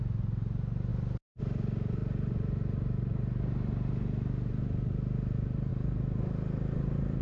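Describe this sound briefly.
Bajaj Dominar 400's single-cylinder engine and exhaust running steadily at a light cruise, heard from the rider's seat.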